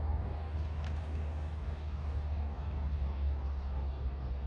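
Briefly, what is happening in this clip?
Union Pacific diesel-electric locomotive approaching at low speed, its diesel engine a steady low rumble.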